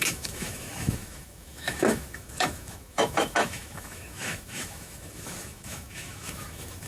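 A few light clicks and knocks at irregular moments, the loudest about one and a half seconds in and a quick run of three a little after three seconds, with faint room noise between them.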